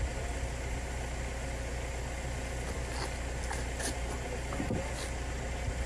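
Steady low engine hum, with a few faint clicks and one short thump about four and a half seconds in.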